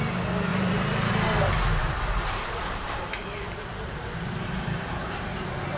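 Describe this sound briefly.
A cricket calling, a steady high-pitched trill that goes on without a break.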